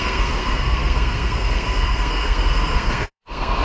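Boat motor running steadily with a faint whine over a low rumble, wind buffeting the microphone. The sound cuts out completely for a split second near the end.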